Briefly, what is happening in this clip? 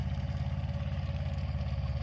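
Diesel engine of a Mahindra Jivo 305 DI 4WD mini tractor running steadily under load while it drives a Shaktiman rotavator tilling soil.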